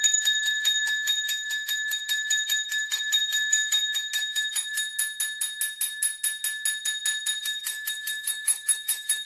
Sound effects > Other
Glass applause 17
applause, cling, clinging, FR-AV2, glass, individual, indoor, NT5, person, Rode, single, solo-crowd, stemware, Tascam, wine-glass, XY